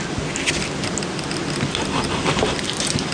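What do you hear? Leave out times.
Jack Russell Terrier puppies, about three and a half weeks old, play-fighting.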